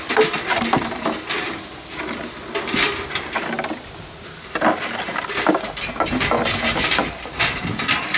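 Afghan hound puppies play-wrestling on a concrete floor: scrabbling claws, scuffs and sharp clicks and knocks coming in bouts, with a quieter stretch about three and a half to four and a half seconds in.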